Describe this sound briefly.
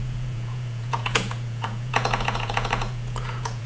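Typing on a computer keyboard: scattered keystrokes in short clusters.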